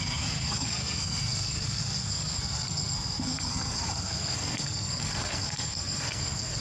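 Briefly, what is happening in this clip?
Steady outdoor background noise: a constant low rumble under a continuous high-pitched drone.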